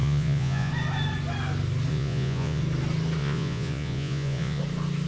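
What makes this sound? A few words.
rooster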